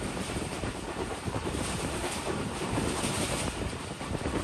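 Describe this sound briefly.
Passenger train running at speed: a steady noise of wheels on the rails, with scattered sharper clicks from the track.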